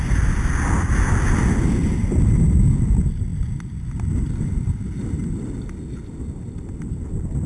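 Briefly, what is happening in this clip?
Wind rushing over the microphone of a head-mounted action camera while skiing downhill, with the skis hissing and scraping over the snow.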